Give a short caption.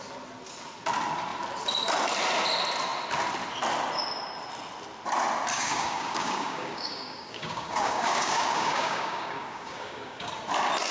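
Racquetball rally: the ball cracks off racquets and court walls several times, each hit ringing on in the enclosed court, with short sneaker squeaks on the hardwood floor in between.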